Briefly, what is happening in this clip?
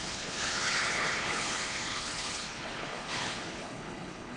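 Steam locomotive No. 14 venting steam, a loud hiss that swells and fades in several surges.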